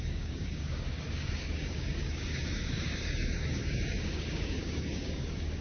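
Steady rushing noise of wind on the microphone mixed with small waves washing onto the shore.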